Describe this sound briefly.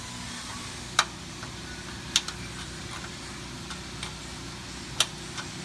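Steady hum of a shop fan, with a few sharp metallic clicks from a wrench being worked on a fitting under the truck.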